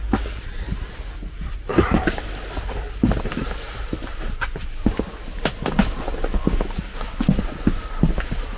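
Footsteps on a hard floor: an irregular string of soft steps and light knocks, the sharpest about three and seven seconds in.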